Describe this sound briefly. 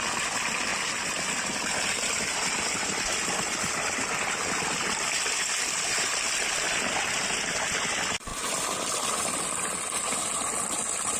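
Water gushing from a pipe outlet and splashing onto wet ground and over goat intestines held in the flow.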